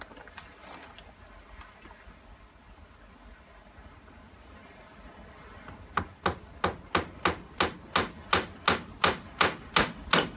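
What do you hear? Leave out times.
A hammer driving a nail into a timber board.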